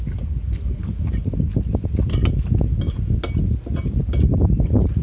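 People eating from ceramic plates close to the microphone: a spoon clinking and scraping against the plate several times, with chewing and lip-smacking.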